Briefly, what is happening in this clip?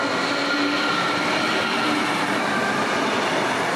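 Siemens Mireo electric multiple unit running past a station platform at close range: steady rolling noise with a faint traction whine.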